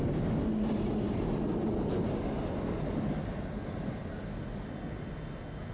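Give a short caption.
Container wagons of a freight train rolling past close by.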